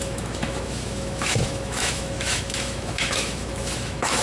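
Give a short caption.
Hands tossing cubes of seasoned raw skirt steak in a disposable aluminum foil pan: scattered soft squishes and foil crinkles.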